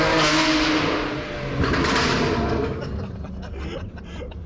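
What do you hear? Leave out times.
BMW M2 Competition's S55 twin-turbo straight-six, breathing through an Active Autowerke equal-length non-resonated mid-pipe and an Eisenmann Race exhaust, pulling hard through a short tunnel with its note rising in pitch.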